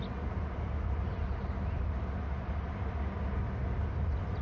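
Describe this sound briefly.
Wind rumbling on an outdoor webcam microphone.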